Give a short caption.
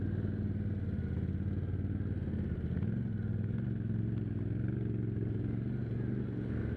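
Yamaha Grizzly 700 ATV's single-cylinder engine running under way, its note rising and falling with the throttle.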